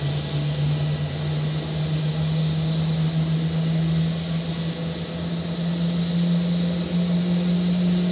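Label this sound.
jet engine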